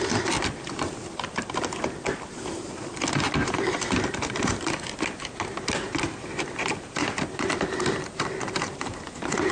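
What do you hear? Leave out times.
Irregular light clicks and taps of hard plastic parts and small hand tools, as hands fit a gimbal and work among the screws and wiring inside an opened FrSky Taranis X9D radio transmitter.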